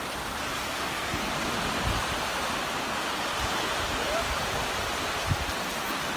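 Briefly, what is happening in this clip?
Small Baltic Sea waves washing onto a flat sandy shore: a steady rush of surf.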